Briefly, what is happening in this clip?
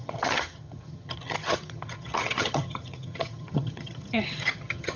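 Cardboard-and-plastic blister packaging of a diecast toy car set crinkling and crackling as it is torn open by hand: a run of irregular sharp crackles and snaps.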